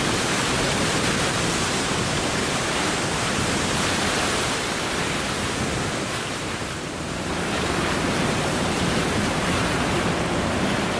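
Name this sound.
wind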